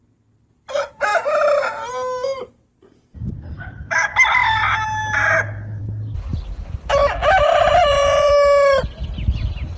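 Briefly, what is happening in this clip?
Several different roosters crowing one after another.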